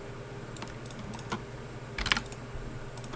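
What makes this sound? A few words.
computer keyboard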